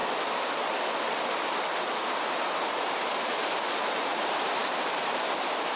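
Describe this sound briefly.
Sea surf, small choppy waves breaking and washing onto a sandy shore, heard as a steady, even hiss.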